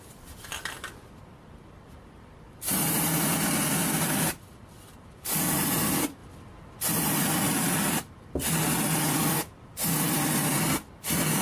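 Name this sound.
spray can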